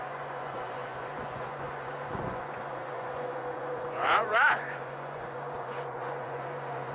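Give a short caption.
Motorcycle cruising at highway speed.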